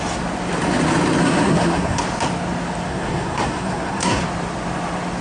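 Chalk knocking on a blackboard while writing: a few sharp taps, the loudest about three and a half seconds in, over a steady low room hum.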